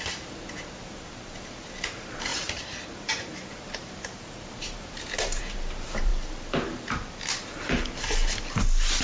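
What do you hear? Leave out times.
Scissors making short, faint snips through cardstock as small flaps are miter-cut.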